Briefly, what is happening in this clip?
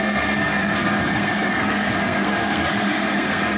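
Horizontal ribbon powder mixer running: its electric gear motor hums steadily while the stainless-steel ribbon agitator turns through the powder in the trough.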